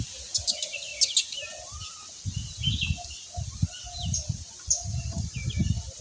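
Birds chirping in short, scattered calls over an uneven low rumble.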